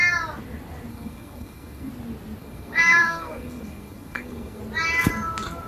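Oriental kittens meowing: three short, high-pitched meows, near the start, about three seconds in and about five seconds in, the last a little longer.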